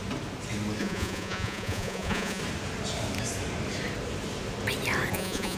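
Indistinct murmur of voices with no words clear, over a steady low hum.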